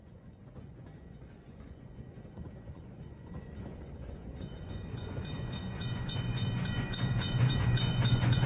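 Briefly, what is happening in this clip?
Durango & Silverton K-28 steam locomotive No. 473, a 2-8-2 Mikado, running toward the listener.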